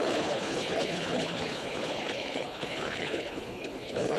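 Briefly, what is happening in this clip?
On-board sound of a motocross dirt bike engine under hard riding. It revs up again and again, its pitch climbing with each burst of throttle through the gears, and drops back in quieter stretches where the throttle is rolled off.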